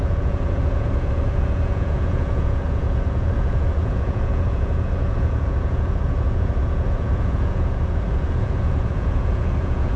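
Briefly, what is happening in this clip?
Volvo semi truck driving at a steady pace: a constant low engine and road drone with a steady mid-pitched hum over it, unchanging throughout.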